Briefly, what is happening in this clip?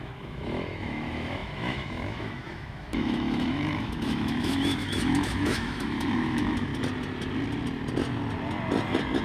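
Dirt bike engines running.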